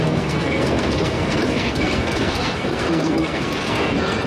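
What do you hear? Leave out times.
Norfolk and Western 611 steam locomotive blowing its deep chime steam whistle in four blasts: long, long, short, long, with a thin high tone ringing under the later ones. After the whistle, a steady rumble and clickety-clack of the locomotive and cabooses rolling close past.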